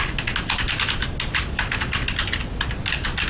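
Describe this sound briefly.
Typing on a computer keyboard: a quick run of light keystrokes.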